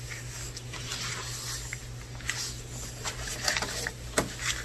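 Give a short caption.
A damp microfiber cloth rubbing and wiping over the plastic console, handles and body of an elliptical machine.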